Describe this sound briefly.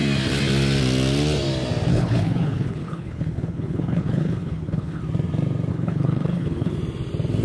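Small dirt bike engines running and revving.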